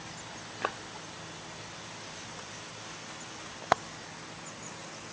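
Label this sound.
RC airplane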